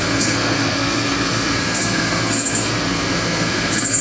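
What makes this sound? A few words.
cardinal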